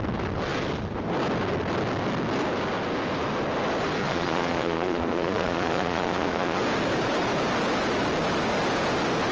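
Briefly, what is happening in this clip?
Heavy wind noise on the camera microphone in skydiving freefall.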